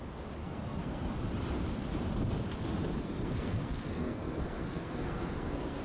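Surf washing onto the beach in a steady rush, swelling slightly about two and a half seconds in, with wind buffeting the microphone. A short falling vocal cry at the very start.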